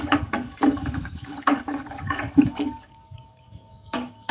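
Water sloshing and splashing in a white plastic bucket of wound-sealing solution for gladiolus bulbs, in uneven strokes about two a second. It stops about two and a half seconds in, and two short knocks follow near the end.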